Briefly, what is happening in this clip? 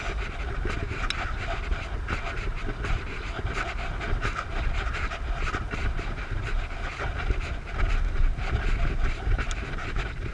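A cyclist breathing hard while pedalling, over a steady rumble of wind on the microphone.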